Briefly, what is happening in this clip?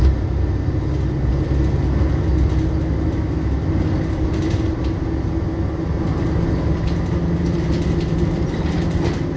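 Inside a Volvo B12BLE bus under way: its rear-mounted six-cylinder diesel engine running, the pitch of its rumble shifting up and down as the bus accelerates and eases off, with road noise.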